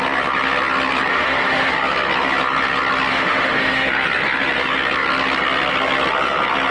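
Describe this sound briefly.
Electric concrete mixer running steadily, its drum turning a damp sand-and-cement dry mortar mix that tumbles inside while a hose sprays water in. A steady motor hum sits under a dense, gritty rush that never lets up.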